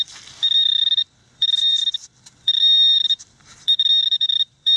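Handheld metal-detecting pinpointer sounding its high alarm tone in about five half-second bursts as it is probed through loose soil in a dug hole, signalling metal close to its tip.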